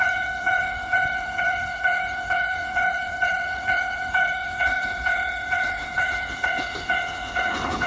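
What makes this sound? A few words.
level crossing bell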